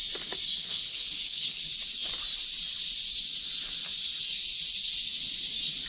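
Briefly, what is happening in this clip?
A steady, high-pitched outdoor insect chorus buzzing without a break, with a few faint clicks scattered through it.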